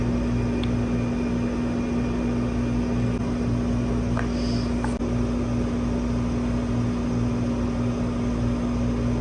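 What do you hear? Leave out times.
Steady low electrical hum over room noise.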